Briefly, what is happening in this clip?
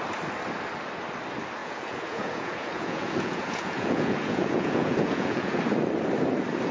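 Wind buffeting the microphone and road noise from a moving vehicle.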